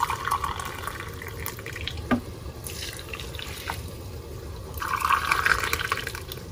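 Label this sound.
pouring water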